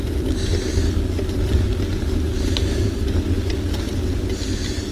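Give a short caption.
Steady low rumble of wind and movement noise on a moving camera's microphone.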